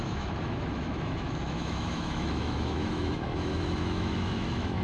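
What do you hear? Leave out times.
Tillotson 225 single-cylinder racing engine in a motorcycle running hard at high revs as the bike is ridden.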